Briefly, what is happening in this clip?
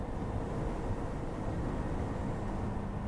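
Suzuki Address 110 scooter's single-cylinder engine running steadily on the road, its pitch drifting gently up and down with speed, under a constant rumble of wind on the microphone.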